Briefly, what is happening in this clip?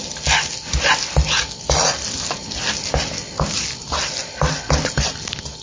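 Rice stir-frying in spicy red sauce in a nonstick frying pan: a steady sizzle, with a wooden spatula stirring and scraping and giving sharp irregular taps against the pan.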